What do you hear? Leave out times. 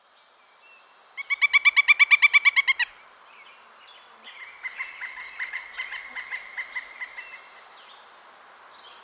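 Woodland birds.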